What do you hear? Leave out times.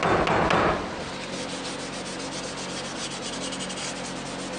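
A cloth rag rubbing stain onto a small wooden box, soft wiping against the wood over a steady low hum.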